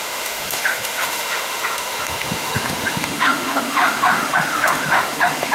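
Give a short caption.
Merriam's wild turkeys calling: a few faint short notes.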